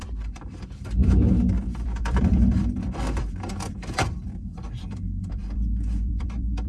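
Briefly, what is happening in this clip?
Scattered clicks, rattles and rustling of hands working around a car's driver seat and dashboard, with keys jingling.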